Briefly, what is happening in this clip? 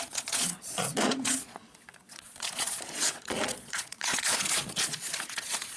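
Clear plastic wrapper of a card pack crinkling and rustling as it is snipped open with scissors and the contents are pulled out.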